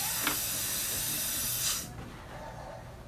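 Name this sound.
dental equipment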